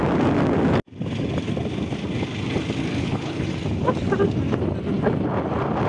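Wind buffeting the microphone over the hum of a motorbike riding along a road. The sound drops out completely for a moment about half a second in, then carries on a little quieter.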